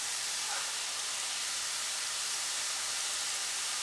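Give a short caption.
Garlic murukku deep-frying in hot oil in a wok.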